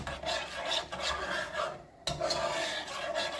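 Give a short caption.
A metal slotted spoon stirring a thickening roux-based soup in a cooking pot, scraping and rasping over the bottom of the pot.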